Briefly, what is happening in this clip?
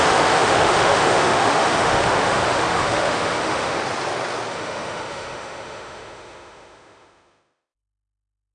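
Small mountain stream splashing down between boulders in a little cascade.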